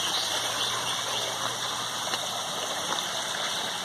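Steady rush of water running over the rocks and gravel of a backyard pond's stream, with a few faint high chirps.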